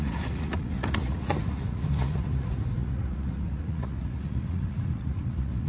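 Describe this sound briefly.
A steady low rumble.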